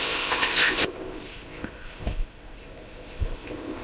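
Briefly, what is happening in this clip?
Beef burger patties and onions sizzling on the steel plate of a Pit Boss Ultimate two-burner gas griddle, with a metal spatula scraping and clicking on the plate.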